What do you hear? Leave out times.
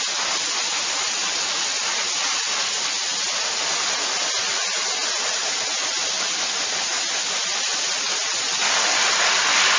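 Airbrush spraying paint.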